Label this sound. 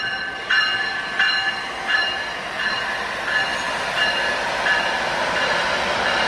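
crossing bell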